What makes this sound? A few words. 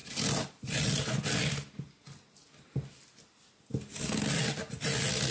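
spoon scraping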